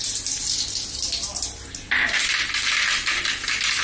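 Mustard seeds popping and crackling in hot oil in a kadai: scattered pops at first, then a louder, denser sizzling crackle from about two seconds in as the seeds splutter.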